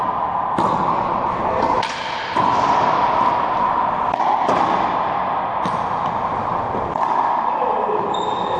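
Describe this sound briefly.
Racquetball rally: a hollow rubber ball struck by racquets and rebounding off the walls and floor of an enclosed court, in irregular sharp cracks that echo around the court.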